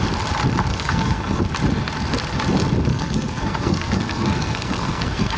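Wind buffeting the microphone of a camera on a moving bicycle, over the hiss and light crackle of tyres rolling on a crushed-stone gravel trail.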